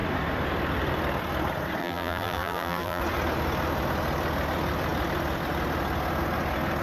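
Detroit Diesel Series 60 12.7-litre inline-six diesel of a Freightliner Columbia running steadily on its first start after a rebuild. It cuts off suddenly near the end.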